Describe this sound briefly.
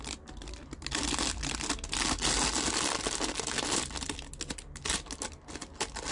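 Clear plastic wrap crinkling and tearing in irregular bursts as it is pulled off a pistol-shaped lighter.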